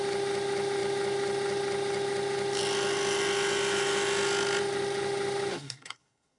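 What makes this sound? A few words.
grinding wheel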